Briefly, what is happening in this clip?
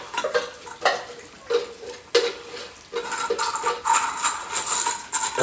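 A spoon clinking and scraping in a dish while canned cat food is mixed.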